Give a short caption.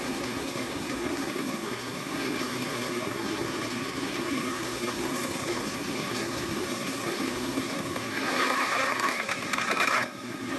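Guide Gear meat band saw running steadily, its blade slicing through a deer ham.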